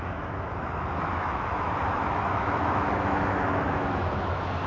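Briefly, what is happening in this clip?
Road traffic ambience.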